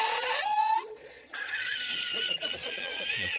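A man laughing hard and uncontrollably in long, high-pitched, wheezing squeals, broken by a short catch of breath a little after half a second in.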